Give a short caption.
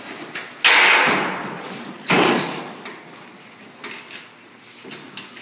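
Halligan bar clanking and scraping against the steel frame of a forcible-entry door prop as it is worked into the door gap to pry the door outward. There are a few knocks early on.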